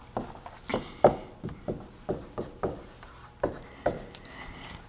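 Dry-erase marker writing a word on a whiteboard: a series of about ten short strokes, with a short pause around three seconds in.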